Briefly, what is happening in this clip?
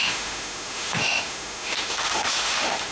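Scattered light taps, clicks and rustles from a baby crawling on a rug and handling a fabric lunch bag, with a few small breathy sounds from the baby.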